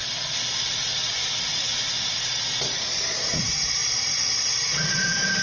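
Beahm Designs Model 410A thermal lamination system running with a steady hiss of air. A sharp click comes about three seconds in, and a short steady motor tone sounds near the end as the thermal nozzle moves back to its home position.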